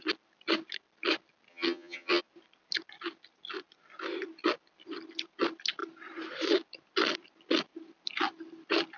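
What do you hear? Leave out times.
Close-miked chewing of a handful of bean sprouts, rice and fried tofu with chili sambal.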